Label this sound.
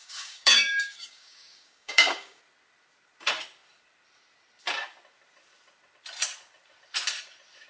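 metal parts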